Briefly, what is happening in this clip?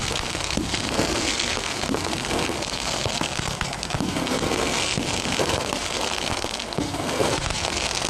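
Fireworks display: continuous dense crackling with many sharp bangs going off throughout.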